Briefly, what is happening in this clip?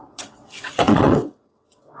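Small handling sounds of hand wiring work on a compressor: a sharp click.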